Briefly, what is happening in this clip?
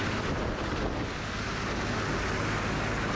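Helicopter running overhead: a steady low rotor and engine hum under heavy rotor downwash buffeting the microphone.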